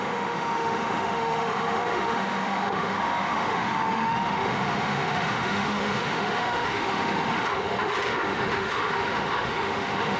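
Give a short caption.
Hitachi EX120 hydraulic excavator's diesel engine running steadily as the machine digs and dumps soil.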